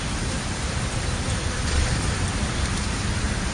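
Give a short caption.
Steady low outdoor rumble.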